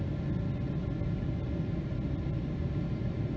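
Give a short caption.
Cabin noise of a Boeing 777-300ER from a seat beside its GE90-115B engine: a steady low rumble with faint steady tones above it, the engines at climb power after take-off.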